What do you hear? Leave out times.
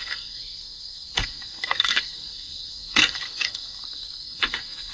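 Hammer blows on a chisel cutting a mortise into a wooden house pillar.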